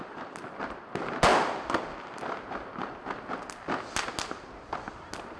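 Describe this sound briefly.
Fireworks and firecrackers going off: a rapid, irregular scatter of bangs and cracks.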